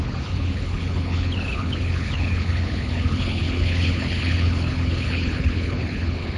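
Outdoor ambience: a steady low rumble, with a few short high chirps in the first half.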